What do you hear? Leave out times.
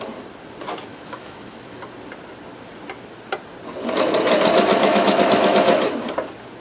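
Singer Quantum Stylus electric sewing machine stitching through fabric in two runs.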